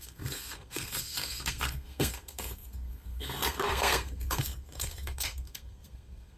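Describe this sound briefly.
Plastic binder pocket pages rustling and crinkling as cards are slid into the pockets, with scattered small taps and clicks and a few longer sliding swishes.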